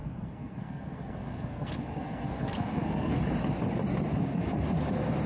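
A Stadler Citylink tram-train runs past at close range. Its wheels rumble and clatter on the rails, growing louder to a peak about three and a half to four and a half seconds in. Two sharp clicks come about one and a half seconds in, and a thin high whine rises near the end as the cars go by.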